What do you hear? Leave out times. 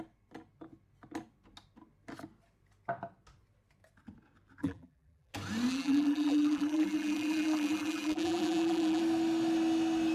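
Clicks and knocks of plastic and metal parts as the spiky stainless-steel grating drum is fitted to an electric kitchen machine.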